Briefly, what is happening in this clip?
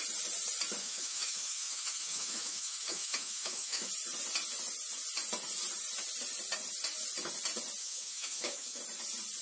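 Green chillies, curry leaves and whole spices sizzling in hot oil in an aluminium pressure cooker, a steady hiss. A metal ladle stirring scrapes and clicks against the pan now and then.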